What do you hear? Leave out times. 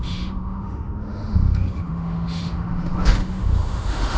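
A spod rod is cast.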